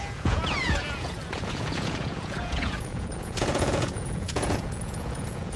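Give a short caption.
Bursts of very rapid machine-gun fire, three of them.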